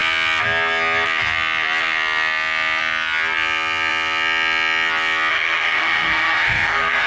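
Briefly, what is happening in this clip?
A few sharp clicks of pet nail clippers.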